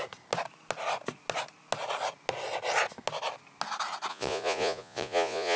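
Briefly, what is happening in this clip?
A pen scribbling on paper in quick rasping strokes.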